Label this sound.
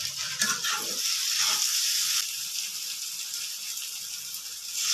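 sizzling pan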